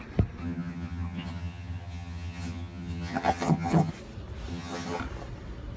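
A few knocks and bumps of a phone camera being handled and set down on a surface, with a louder cluster of sharp knocks about three and a half seconds in.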